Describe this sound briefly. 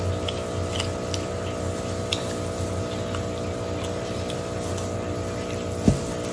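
Eating by hand in thin plastic gloves: soft clicks and crinkles of gloved fingers working rice and chewing, over a steady low hum.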